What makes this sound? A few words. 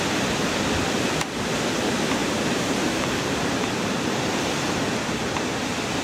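wind in trees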